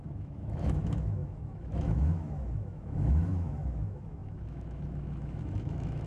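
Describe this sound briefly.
An old Dacia's car engine running just after starting, its revs rising and falling a couple of times.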